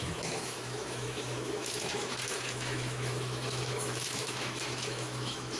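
Hands working flour into potato dough on aluminium foil: the foil crinkles and rustles with scattered crackles, after a single sharp knock about half a second in. A steady low hum runs underneath.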